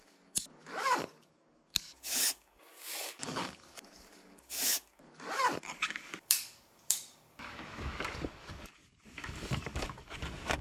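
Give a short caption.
Gear-handling sounds.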